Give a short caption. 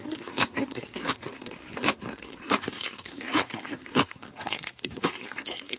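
Close-miked eating sounds of Chapagetti black-bean instant noodles and spicy napa cabbage kimchi.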